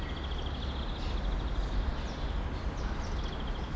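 Outdoor garden ambience: a steady hiss and low rumble, with a faint, high, rapidly pulsing chirp that sounds twice.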